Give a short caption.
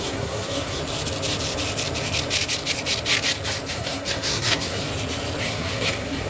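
Long kitchen knife scraping and rasping against fish skin and a plastic cutting board as a grouper fillet is skinned, in a run of short strokes over a steady background hum.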